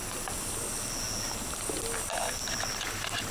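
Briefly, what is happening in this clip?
High, steady insect trilling that comes and goes in stretches, with a few sharp clicks and taps.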